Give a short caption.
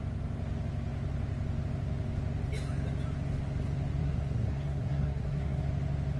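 Cummins diesel engine and Voith driveline of an Alexander Dennis Enviro400MMC double-decker bus, heard inside on the upper deck, running steadily under power.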